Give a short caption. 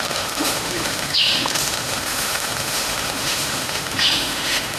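Squid grilling on a skewer over charcoal, with scattered short crackles and pops over a low steady hiss, and faint bird chirps among them.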